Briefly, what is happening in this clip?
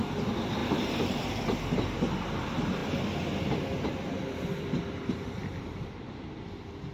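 Class 175 diesel multiple unit running past along the platform: its wheels click over the rail joints and its engines run.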